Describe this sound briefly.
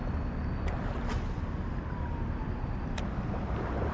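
Steady rush of flowing river water and wind on the microphone, with a few sharp clicks.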